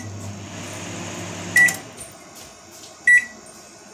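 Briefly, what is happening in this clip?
LG microwave oven's touch panel beeping as its keys are pressed one after another, about fifteen short high beeps, showing that the newly fitted membrane keys respond.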